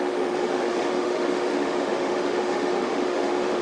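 Steady machine hum and hiss, like a fan or appliance running, with one steady low tone held throughout.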